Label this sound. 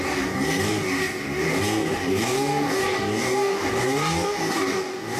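car exhaust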